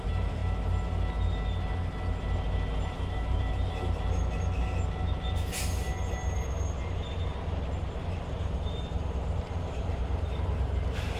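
Stainless-steel passenger train cars rolling on the track, a steady low rumble with faint, steady high-pitched wheel squeal.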